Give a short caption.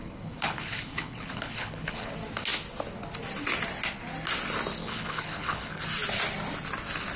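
A sheet of origami paper being folded and creased by hand on a wooden tabletop: irregular rustles, sliding swishes and light taps as the paper is moved and pressed flat.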